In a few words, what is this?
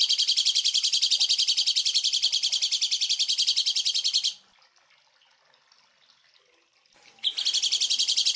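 songbird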